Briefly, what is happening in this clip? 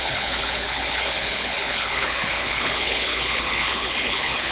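A motor running with a steady rushing hiss and a whine.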